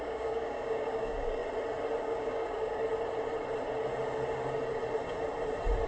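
Steady hiss with a constant faint hum and no distinct events: background noise.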